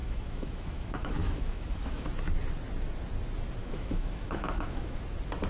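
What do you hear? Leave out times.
Scattered clicks from someone working a computer, a few single clicks and some quick pairs, over a steady faint hiss.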